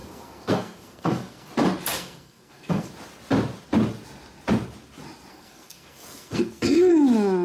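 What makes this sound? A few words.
footsteps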